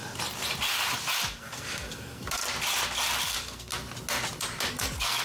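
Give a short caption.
Cordless impact driver running in several short bursts as it spins bolts out of the front of a 2JZ engine, with clicks of metal parts between the bursts.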